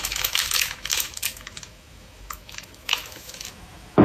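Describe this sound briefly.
Plastic disposable piping bag crinkling as it is opened and filled with cream by spatula, in three long stretches.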